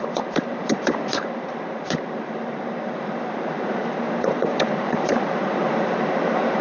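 Typing on a computer keyboard: a quick run of about nine keystrokes, a pause, then five more a couple of seconds later. Under them is a faint hiss that slowly grows louder.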